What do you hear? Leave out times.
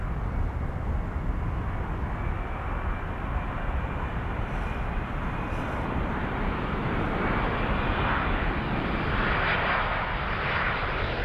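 Boeing 787-10 airliner's twin jet engines running on final approach, a continuous roar with whining tones that slide down in pitch as the aircraft passes the listener.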